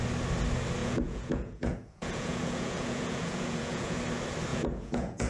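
A mallet tapping a chisel to trim the end of a scarf joint in wood: a few sharp knocks about half a second in and again near the end, over a steady background hum.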